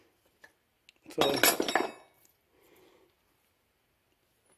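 Metal clinking: a hand tool or steel part knocks against metal with a brief high ring, about one and a half seconds in, followed by faint handling noise.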